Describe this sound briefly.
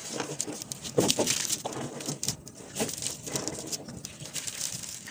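Irregular rustling and small knocks of a mesh net fish trap being hauled and handled.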